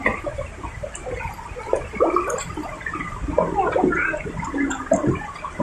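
A crowd of koi jostling and gulping at the water's surface, making many small, irregular splashes.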